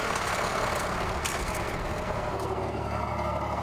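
First-generation Dodge Ram's twin-turbo Cummins inline-six diesel idling steadily, with a deep, even drone.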